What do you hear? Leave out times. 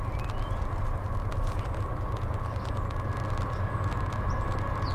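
Canadian Pacific diesel freight locomotives approaching at the head of a manifest train: a steady low engine rumble with a steady high tone over it.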